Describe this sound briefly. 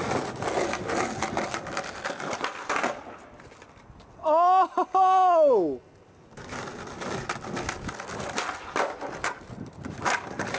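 Skateboard wheels rolling on concrete, with sharp clacks as the board is popped and lands during flat-ground tricks.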